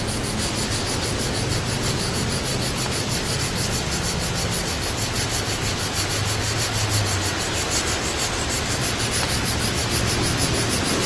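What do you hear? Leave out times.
Knife blade being stroked along a Fallkniven DC-4 sharpening stone, steel rubbing on stone in light passes to hone the edge, over a steady hiss.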